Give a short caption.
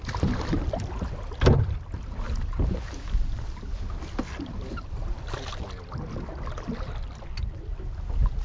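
Water slapping against the hull of a small fibreglass boat, with wind on the microphone and a run of splashes and knocks as a red sea bream is scooped up in a landing net and brought aboard onto the deck.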